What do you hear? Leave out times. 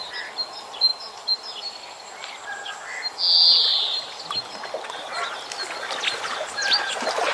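Outdoor rural ambience with small birds chirping throughout.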